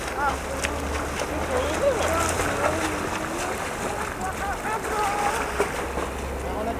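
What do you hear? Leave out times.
Background chatter of people's voices on and around a swimming pond.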